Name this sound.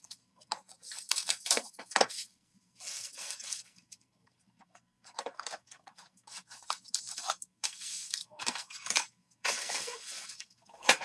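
card packaging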